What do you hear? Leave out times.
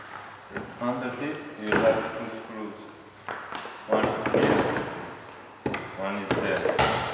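A man's voice talking in short stretches.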